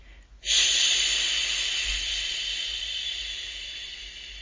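A woman's long, drawn-out "sssshh" made with her voice, imitating a train's hiss. It starts about a second in and slowly fades.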